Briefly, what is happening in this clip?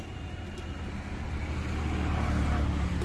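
Road traffic going by: a vehicle's low rumble swells and fades.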